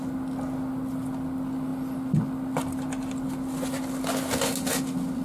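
Kitchen handling noises: a sharp knock about two seconds in, then plastic cling wrap crinkling as it is pulled off a foam meat tray and balled up, with a louder click near the end. A steady low hum runs underneath.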